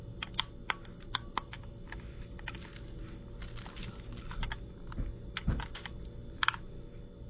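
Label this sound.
plastic bag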